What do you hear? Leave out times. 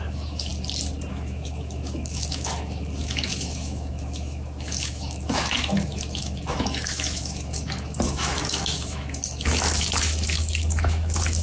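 Raw chicken being squeezed and turned by hand in a wet spice marinade: irregular squelching and slapping of wet meat, over a low steady hum.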